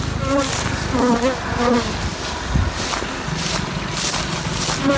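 Honeybees flying close past the microphone: several short buzzes whose pitch bends up and down as each bee passes, over a steady low hum.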